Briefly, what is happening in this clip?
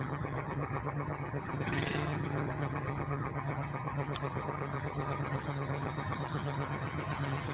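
Motorcycle engine idling steadily close by, a fast even putter that holds unchanged throughout.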